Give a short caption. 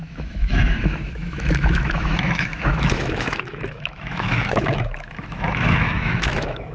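Sea water rushing and splashing over a board-mounted camera as a kitesurfer is dragged through the surf, with a steady low rumble underneath.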